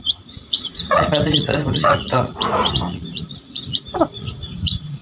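Village chicken chicks peeping over and over in short, high chirps while they feed.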